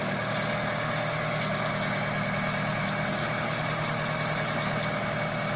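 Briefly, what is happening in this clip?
Skid-steer loader's engine idling steadily, with a few short knocks.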